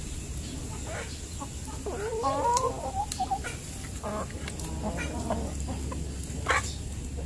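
Hens clucking faintly while feeding, with a short run of warbling clucks about two to three seconds in, and scattered light taps.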